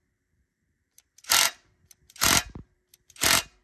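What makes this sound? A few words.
impact wrench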